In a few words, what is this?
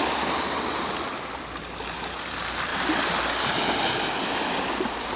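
sea waves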